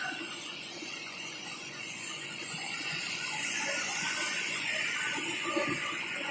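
Window de-metalization machine running with a steady hissing spray of liquid, growing louder about two and a half seconds in.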